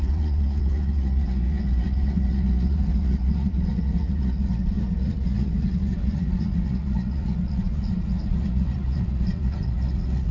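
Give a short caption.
LS-swapped 1972 Chevrolet Monte Carlo with a 2005 LS V8, running steadily at idle and low speed as the car is driven slowly and eased up onto a trailer.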